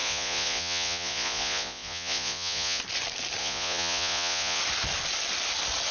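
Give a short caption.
Thin wrapping sheet crinkling and rustling in quick crackles as it is pulled off a statue by hand.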